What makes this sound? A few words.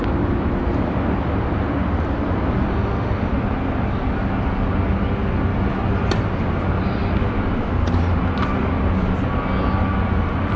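engine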